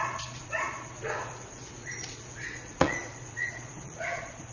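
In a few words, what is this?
dog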